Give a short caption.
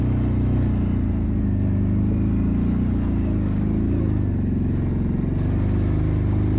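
ATV engine running under load, its pitch rising and falling as the throttle is worked, heard from on board the quad.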